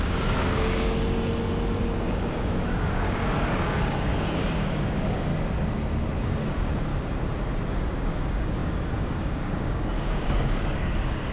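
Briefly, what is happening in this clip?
Car driving in city traffic: steady engine and road rumble, with three brief hissing whooshes along the way.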